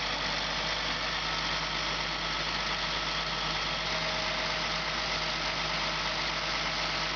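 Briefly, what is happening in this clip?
International 4300 rollback's diesel engine running steadily at idle while it powers the hydraulic bed, which tilts up and slides back. A constant hum with a few faint steady tones above it.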